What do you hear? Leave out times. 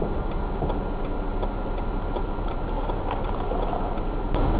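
A car's indicator flasher ticking at a steady, regular rate inside the stopped car, over a constant low hum.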